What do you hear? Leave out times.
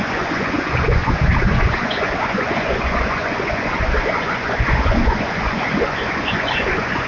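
Muddy floodwater rushing past in a steady, noisy flow, with deep rumbles coming and going throughout.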